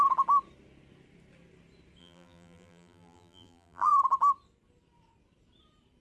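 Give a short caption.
Zebra dove (local perkutut) cooing.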